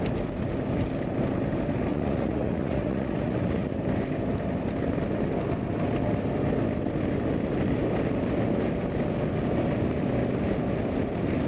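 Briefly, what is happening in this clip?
Steady drone of a moving vehicle at cruising speed: engine and road noise mixed with wind on the microphone.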